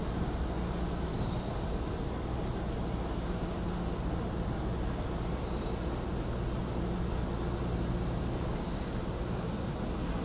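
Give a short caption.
Sakurajima car ferry Dai-juroku Sakurajima Maru passing close under power, its diesel engines a steady low drone over the wash of water churned up by its propellers.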